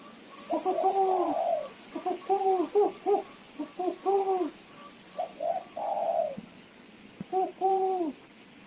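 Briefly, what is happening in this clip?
Caged female spotted dove (tekukur) giving its chattering 'ketrekan' call.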